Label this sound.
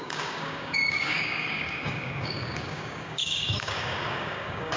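badminton game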